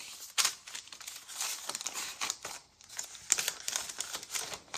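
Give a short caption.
Paper and fabric ephemera scraps rustling and crinkling as hands shuffle them and slide them into the pockets of a handmade storage book, faint and irregular, with a few sharper clicks.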